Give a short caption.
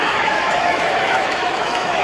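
Arena crowd of many voices, with overlapping chatter and shouts and no single clear speaker.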